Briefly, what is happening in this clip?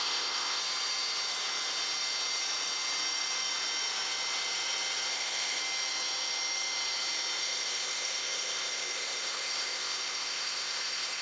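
Electric chainsaw mill with a ripping chain running under load, cutting lengthwise along an oak log under automatic feed.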